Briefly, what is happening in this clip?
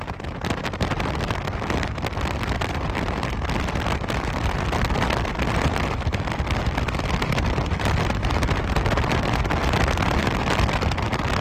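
Wind buffeting the microphone: a loud, steady rushing rumble with constant fluttering gusts.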